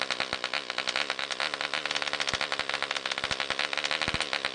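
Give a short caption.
A Jaskolka MK II 2.5 cc model aircraft diesel engine being hand-started: a few sharp clicks as the propeller is flicked.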